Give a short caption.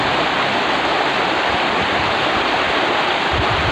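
Shallow, muddy river rushing over a stony bed: a steady, even hiss of moving water.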